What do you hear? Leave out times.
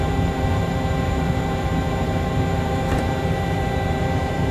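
Steady hum inside the cab of a standing locomotive: its running equipment holds several fixed tones over a low rumble.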